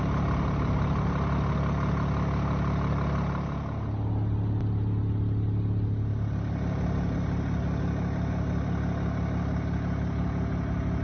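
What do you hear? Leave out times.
Mercedes estate car's engine idling steadily, a low hum that shifts slightly in pitch a couple of times.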